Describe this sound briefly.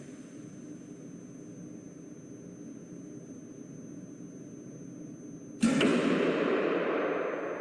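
A single arrow shot from a bow.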